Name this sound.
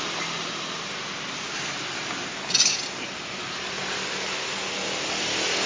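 traffic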